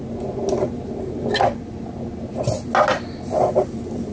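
Sharp clicks and knocks of hard plastic and metal as a 2.5-inch hard drive is popped out of its plastic external enclosure and handled: one at the start, one about one and a half seconds in, and a quick pair about three seconds in, with soft rubbing between.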